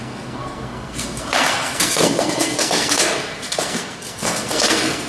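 Armored combat with rattan weapons: a run of sharp knocks and clatter of weapons striking shield and armor, starting suddenly about one and a half seconds in and coming again near the end.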